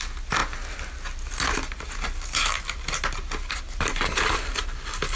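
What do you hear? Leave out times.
Cardboard sparkler box being opened and its clear plastic sleeve crinkling and tearing as the sparklers are pulled out, with scattered clicks and taps of handling.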